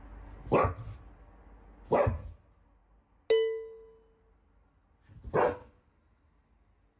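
An Akita barking three single woofs: two about a second and a half apart, then a third after a longer pause. Between the second and third bark a single ringing ping fades out.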